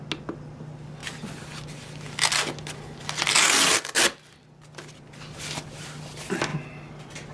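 Two light clicks, likely the monitor's power button being pressed, then several rough ripping, rustling bursts, the loudest about halfway through, typical of the blood pressure cuff's hook-and-loop fastener being pulled open after the measurement.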